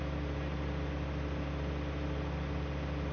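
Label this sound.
excavator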